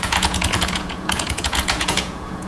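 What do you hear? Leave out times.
Computer keyboard typing in several short bursts of rapid keystrokes, with pauses between them.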